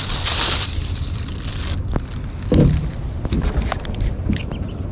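Thin plastic bag crinkling for about two and a half seconds as a small fish is pushed into it, over a steady low rumble of wind on the microphone. A few light knocks follow.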